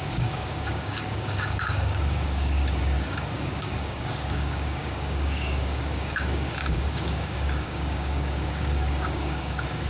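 Scattered small clicks and scrapes of a thin metal wire and hard plastic toy parts being handled and fitted together, with a sharper click near the end, over a steady low hum.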